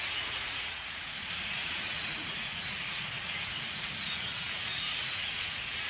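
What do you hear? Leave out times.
A large flock of starlings chattering together: a steady, dense mass of high squeaks and whistles.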